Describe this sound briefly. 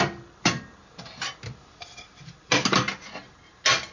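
Handling noise in a toy kitchen: small cabinet doors being opened and plastic mixing bowls lifted out and set down on the counter, a run of irregular clacks, knocks and rubs with short pauses between.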